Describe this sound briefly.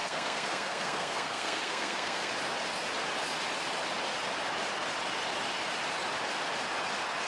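New York City subway train crossing the Williamsburg Bridge, its wheels running loudly on the rails of the steel bridge deck as it approaches and passes beneath.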